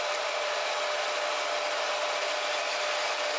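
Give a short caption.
Carbon-arc lead-welding rig running: a steady hiss with a steady hum tone as the glowing carbon rod heats the molten lead on the battery post.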